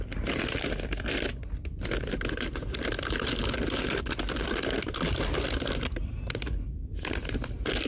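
Plastic pouch of Cascade Complete dishwasher pods crinkling as it is handled and pulled from the shelf. The crinkling comes in spells with two short pauses.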